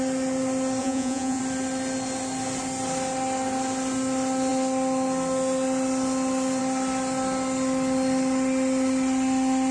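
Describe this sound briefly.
CNC router spindle running and cutting an aluminium composite panel (ACP) sheet: a steady hum and whine over a hiss.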